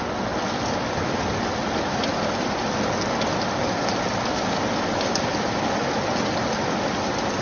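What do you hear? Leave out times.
Heavy rain pouring steadily and splashing on a wet surface, with a few single drops ticking out above the hiss.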